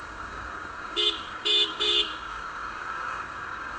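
A vehicle horn sounds three short toots in quick succession, about a second into the ride, over the steady hum and wind noise of a moving motorcycle.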